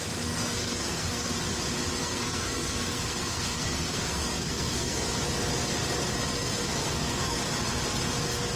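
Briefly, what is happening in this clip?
Steady hum and rush of ventilation machinery running, with a few faint steady whines over it.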